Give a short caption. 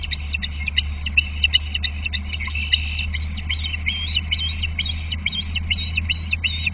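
Ospreys calling.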